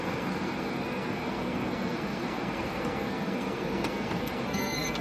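Car engine idling with the air conditioning running, a steady drone heard from inside the cabin; the owner blames the car's noise on a failing AC compressor.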